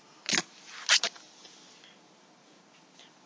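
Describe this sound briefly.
Hands slapping together during signing.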